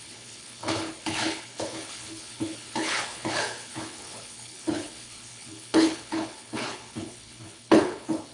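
A utensil stirring and scraping in a frying pan, with irregular knocks against the pan, the loudest two near the end. Butter is melting in among frying onion and garlic, with a faint sizzle underneath.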